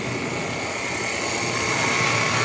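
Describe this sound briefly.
HO scale model train running past.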